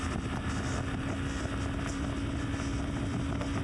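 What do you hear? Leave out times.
BMW G310 R's single-cylinder engine running at highway cruising speed, heard from on the bike, its note creeping slowly up in pitch. It sits under a steady rush of wind and road noise.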